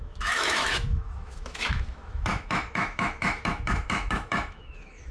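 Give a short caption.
Steel brick trowel scraping mortar along the top of a brick course, with quick runs of taps and clinks of the trowel against mortar and bricks.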